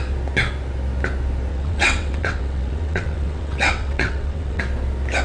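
A man imitating an S4 gallop heart rhythm with his mouth: short, soft, breathy beats in repeating groups, about one cycle every two seconds.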